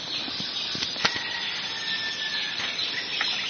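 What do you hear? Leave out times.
Forest ambience: a steady high insect drone with faint bird whistles and a few sharp clicks.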